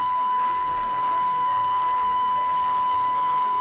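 Broadcast line-up test tone on a news agency's live-feed holding slate: one steady, unbroken beep held at a single pitch that cuts off suddenly at the end. It fills the gaps between repeats of the spoken circuit ident while the feed waits for programme.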